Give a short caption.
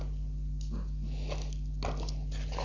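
Loose potting soil being scraped and gathered by hand on a tiled floor: irregular small crunches and gritty scratches.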